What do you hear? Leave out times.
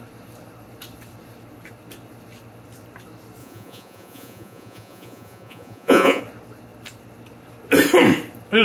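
A man coughing and clearing his throat between mouthfuls of food.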